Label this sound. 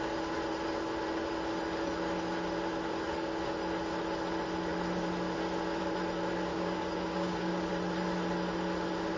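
lathe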